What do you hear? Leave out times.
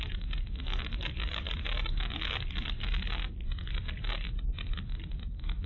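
Cabin noise of a moving car picked up by a dashboard camera's microphone: a steady low rumble of engine and tyres with a dense, irregular crackle from the road surface.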